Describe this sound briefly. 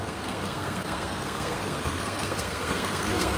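Lionel O gauge toy trains running on three-rail tinplate track.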